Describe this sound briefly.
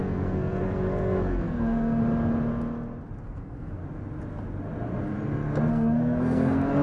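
A 2018 Porsche Cayenne S.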